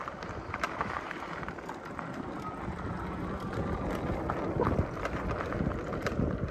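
Wind buffeting the microphone in an uneven low rumble, with scattered clicks and crunches.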